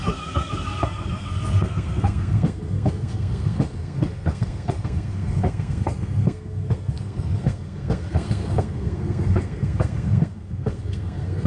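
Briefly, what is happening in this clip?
South Western Railway Class 444 electric multiple unit passing close by, its wheels clattering over rail joints and pointwork with a steady low rumble.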